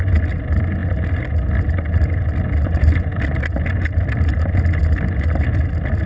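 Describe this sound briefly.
Steady low rumble of wind and tyre-on-asphalt road noise picked up through a bicycle-mounted GoPro camera while riding on pavement.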